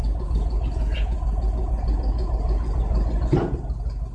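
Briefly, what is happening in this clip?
A tow truck's engine runs steadily with a low hum.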